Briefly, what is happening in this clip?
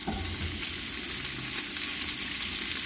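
Hot oil sizzling in a frying pan as sliced white onion is tipped in.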